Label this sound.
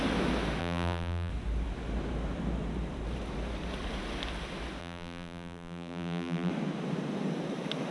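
sea waves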